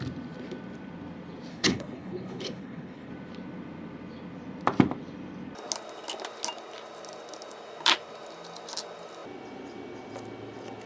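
Steel parts of a small lathe tailstock clicking and clinking as the tailstock is taken apart by hand and its handwheel worked off the screw. A scattered series of sharp metallic clicks, the loudest about eight seconds in.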